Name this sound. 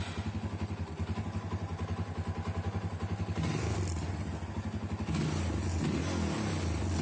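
motorcycle engine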